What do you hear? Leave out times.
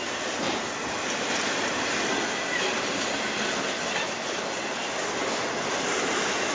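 Freight train's autorack cars rolling past close by: a steady rumble and rattle of steel wheels on rail, with a constant run of clicks as the wheels cross the rail joints.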